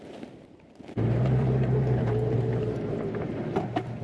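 Safari game-drive vehicle's engine running steadily with a low, even hum, cutting in suddenly about a second in.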